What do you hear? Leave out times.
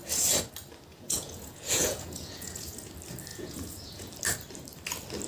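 Wet, close-up eating sounds of a person eating rice and curry by hand: chewing and lip smacking, with a hand squishing rice on a steel plate, in several short separate bursts.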